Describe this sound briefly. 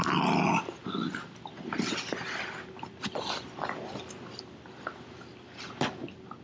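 A pit bull puppy and a larger dog growling in play as they tug at a bicycle tire, in repeated rough bursts.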